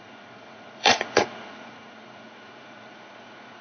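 Two sharp clicks about a second in, a third of a second apart, the first the louder, from an eyeshadow palette being handled during swatching. Otherwise near silence.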